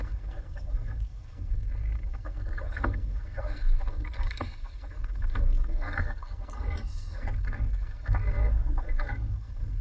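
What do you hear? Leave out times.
Water lapping and splashing against the hull of a small outrigger boat over a steady low rumble.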